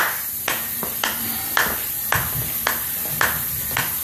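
Sharp ticks at a perfectly even beat, a little under two a second, like a clock or metronome tick.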